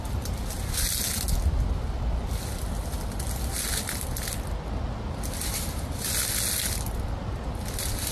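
Footsteps crunching through dry fallen leaves, about five crisp crunches at uneven intervals of one to two seconds. A steady low rumble of wind on the microphone runs underneath.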